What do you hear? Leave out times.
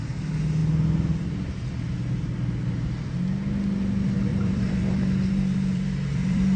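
Dodge Challenger R/T's HEMI V8, heard from inside the cabin, pulling away from a stop. Its pitch rises and drops back at each gear change.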